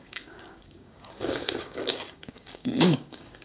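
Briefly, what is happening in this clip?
Close-miked mukbang eating: wet lip smacks and chewing as sauce-coated king crab leg meat is bitten off and eaten.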